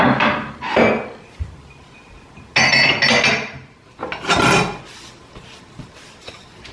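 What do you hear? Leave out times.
Kitchen utensils, a steel knife, a wooden spatula and chopsticks, being wiped with a cloth and laid down on a sink drainboard: irregular clinks and knocks of metal and wood, some with a short metallic ring.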